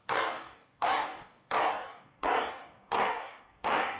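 Rubber mallet striking a laminate floor plank to seat its click-lock joint: six evenly spaced knocks a little under a second apart, each ringing out briefly.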